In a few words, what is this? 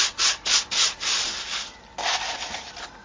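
griddle wiping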